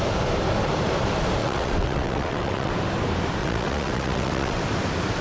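Steady rush of falling river water at the Keila waterfall and weir. Wind buffets the microphone, with a low bump about one and a half seconds in.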